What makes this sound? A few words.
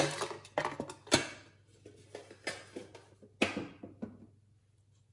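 tin box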